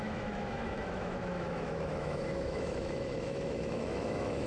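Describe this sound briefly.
Rotax two-stroke kart engine racing, its note rising and falling again and again as the driver comes on and off the throttle through corners.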